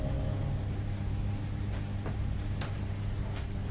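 Cabin noise of a Class 317 electric multiple unit train on the move: a steady low rumble, with a few sharp clicks in the second half.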